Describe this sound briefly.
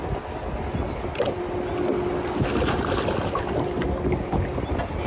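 A boat idling with a steady low tone, water noise and wind on the microphone, while a hooked fish is brought to the rail.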